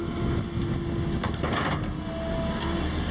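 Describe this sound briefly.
Case hydraulic excavator's diesel engine running steadily under load, with a hydraulic whine that comes and goes as the arm and bucket work. Dirt and rocks tumble from the bucket into a steel truck bed, with occasional sharp knocks.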